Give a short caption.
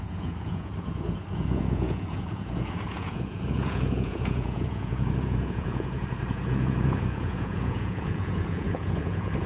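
A 509-cubic-inch big-block V8 in a 1969 Camaro, fed by dual Holley Dominator carburetors, running at idle.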